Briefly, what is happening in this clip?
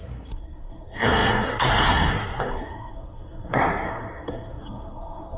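Slingshot shots: sharp cracks of the rubber bands snapping forward and knocks of the small ball striking the target.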